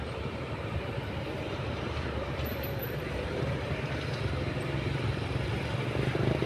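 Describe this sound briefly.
Diesel engines of a Kobelco excavator and a crawler bulldozer running steadily under load.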